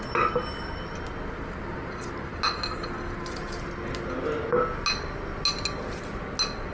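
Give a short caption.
A ceramic bowl clinking and tapping against the rim of a glass blender jar as soaked moong dal and rice are tipped in.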